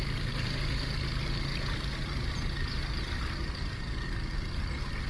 bootjes komen uit het tunneltje
little boat coming out the tunnel
Leiden, The Netherlands, 3 September 2011, 18:30